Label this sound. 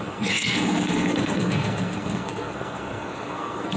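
sewing machine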